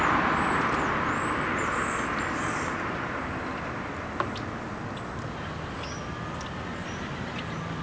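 Outdoor ambience: a steady hiss of distant traffic that slowly fades, with small birds chirping now and then and a single sharp click about halfway through.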